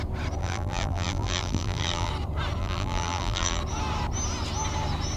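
Many birds calling over and over, with short arched calls overlapping one another, above a steady low hum.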